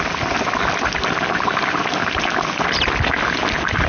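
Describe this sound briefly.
Spicy fish stew boiling in a large wok, the broth bubbling steadily with a dense crackle of small pops.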